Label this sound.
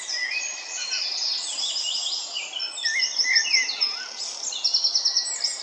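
songbird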